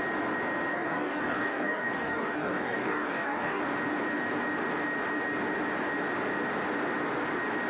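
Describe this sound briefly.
Steady, loud industrial machinery noise on a hot steel-bar processing line: a continuous roar with a constant high whine running through it.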